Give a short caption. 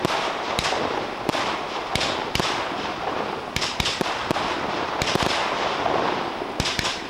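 Professional fireworks display.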